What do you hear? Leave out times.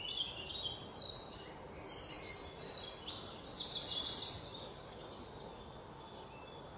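Birds chirping in bouts of rapid, high trills.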